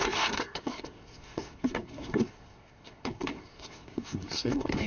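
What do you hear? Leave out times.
Loft floor boards being handled and fitted over the joists.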